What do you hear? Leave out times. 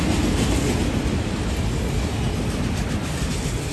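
BNSF manifest freight train rolling past, its wheels making a loud, steady rumble on the rails with clickety-clack from the cars.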